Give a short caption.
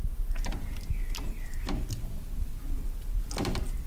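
Plastic slotted spatula poking into a tray of baked vegetables and minced meat: a few soft scrapes and taps.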